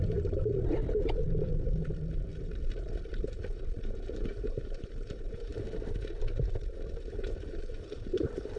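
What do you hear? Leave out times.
Muffled water sound as picked up underwater: a steady low rumble with scattered sharp clicks.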